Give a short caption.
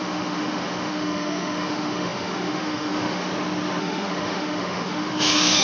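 Large lathe running as it faces a big flange: a steady machine hum with a low steady tone.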